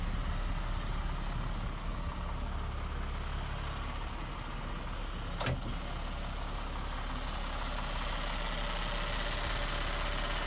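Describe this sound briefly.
Caterpillar diesel engine of a 2005 Freightliner M2 106 idling steadily.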